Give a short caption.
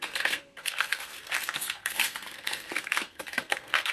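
Plastic packaging of an HP 305 black ink cartridge crinkling and crackling as it is handled in the hands, with many small irregular clicks and rustles.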